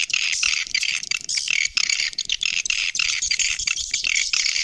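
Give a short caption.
Swiftlet caller sound: a dense, unbroken, high-pitched chatter of swiftlet chirps, played as a lure to draw swiftlets into a swiftlet house.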